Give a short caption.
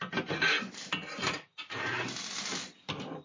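A steel frame bar sliding and scraping on a wooden workbench as it is pushed into position by hand, in several separate strokes with small knocks.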